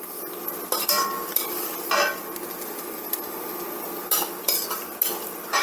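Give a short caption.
A utensil scraping and clinking against a pan as cooked chicken pieces are lifted out onto a plate, with a handful of irregular clinks over a steady frying sizzle.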